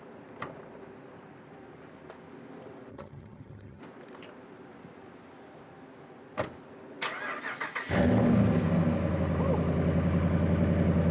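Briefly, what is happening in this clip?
A 2013 Ram 1500 pickup's engine is started: a single thump.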